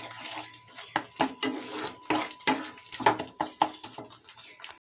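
Wooden spatula stirring and scraping a thick, grainy mango, milk and paneer kalakand mixture in a non-stick kadhai, making a run of irregular soft scrapes and knocks against the pan. The mixture is starting to thicken on low heat.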